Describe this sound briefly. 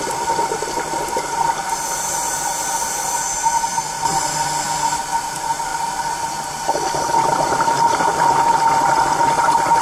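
Scuba diver breathing through a regulator underwater.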